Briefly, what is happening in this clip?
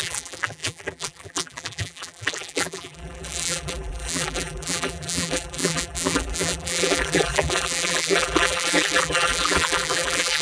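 Hands squeezing and kneading slime: a dense run of small crackling, popping clicks as the slime is pressed and pulled.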